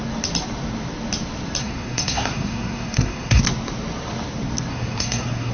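Computer keyboard keystrokes: about a dozen short, sharp key clicks at an uneven pace, with a louder knock about three and a half seconds in.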